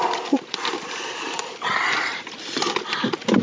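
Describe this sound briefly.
Bare hands digging and scraping in the mud of a riverbank catfish hole, crunching clods with scattered sharp clicks, as catfish are pulled out and put into a wicker basket.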